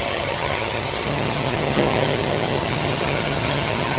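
Steady machinery noise, with a low hum that comes up about a second in.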